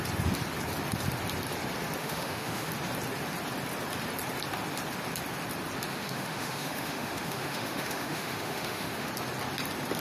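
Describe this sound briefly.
Steady rain falling on a flat tiled rooftop, a continuous hiss with scattered sharper taps of single drops landing close by.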